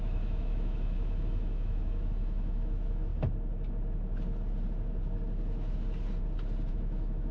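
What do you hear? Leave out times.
A semi-truck engine running steadily: a continuous low rumble at constant speed, with a few faint clicks.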